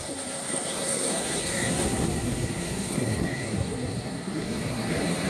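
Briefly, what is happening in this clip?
Boeing 737-800 jet engine and airflow noise heard from inside the passenger cabin: a loud, steady rumble with a faint whine.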